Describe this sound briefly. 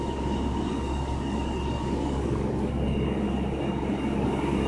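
Fire trucks' engines running stationary, a steady low rumble.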